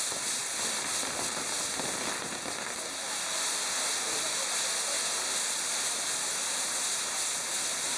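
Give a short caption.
Maltese ground fireworks (nar tal-art): revolving wheel pieces firing jets of sparks with a steady, dense hiss and fine crackle.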